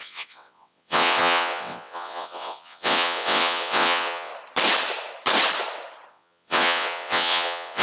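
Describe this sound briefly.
Glock 43X 9mm pistol fired in fast strings of shots, mostly in quick pairs.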